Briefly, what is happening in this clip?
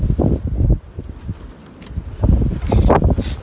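Strong gusty wind buffeting the microphone.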